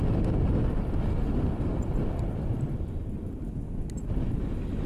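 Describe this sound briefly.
Wind buffeting an action camera's microphone in a tandem paraglider's airflow.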